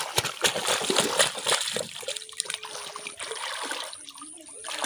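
Shallow muddy water splashing and sloshing as men wade through it and work clods of mud by hand and with hoes. The splashing is busiest in the first two seconds, eases off, and picks up again near the end.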